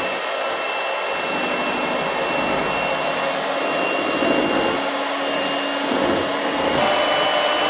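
Handheld electric mixer beating meringue in a bowl. Its motor runs steadily with a high whine, which steps slightly higher about six and a half seconds in. The meringue is being whipped until soft peaks begin to form.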